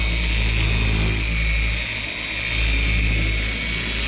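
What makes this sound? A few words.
car polisher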